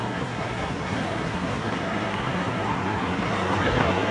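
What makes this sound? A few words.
roller coaster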